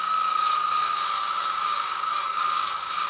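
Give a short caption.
Electric drill motor spinning a fine wire carding wheel, with a Spanish Mauser rifle barrel held against it: a steady high whine over a hiss. The wheel is carding off the loose oxide after the steaming step of rust bluing.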